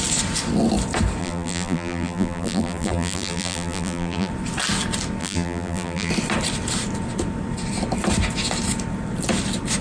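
Paring knife cutting a block of butter into cubes on its paper wrapper: irregular soft taps and scrapes as the blade goes through and meets the wrapper, roughly one every second or two.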